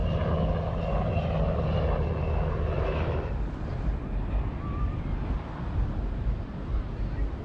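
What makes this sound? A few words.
airplane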